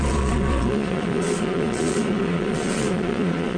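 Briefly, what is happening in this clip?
Hobby spray booth extraction fan and airbrush compressor running with a steady hum, while an airbrush sprays clear coat in short repeated bursts.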